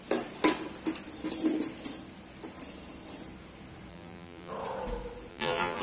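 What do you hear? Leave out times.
Cutlery clinking and scraping against a plate while eating, in two bursts of clatter.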